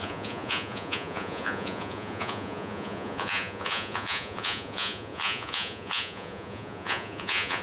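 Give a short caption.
Plastic clicks from a Beats Studio headphone being handled.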